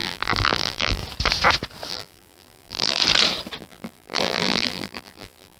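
Plastic blind-bag packet being handled and crinkling, in several short bursts of rustling with small clicks and dead gaps between them.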